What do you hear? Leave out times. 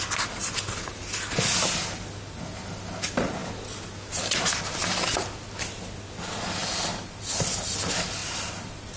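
Unboxing handling noise: cardboard flaps and packaging rustling and scraping.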